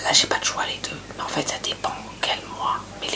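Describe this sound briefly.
Close-up whispered speech in French, a young male voice whispering softly and steadily to the microphone.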